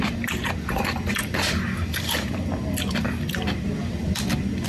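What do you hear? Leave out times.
A person chewing a crunchy pickle chip, with many sharp, irregular crunches and clicks.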